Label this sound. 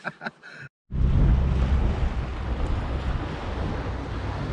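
wind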